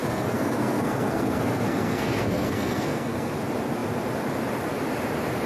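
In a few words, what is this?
ocean waves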